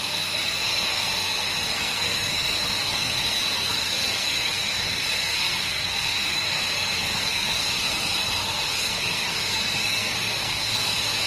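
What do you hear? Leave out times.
F-22 Raptor's twin Pratt & Whitney F119 turbofan engines running steadily while the jet stands on the ramp. It is a loud, constant roar with a high-pitched whine.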